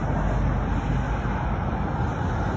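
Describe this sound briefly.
Steady outdoor background noise.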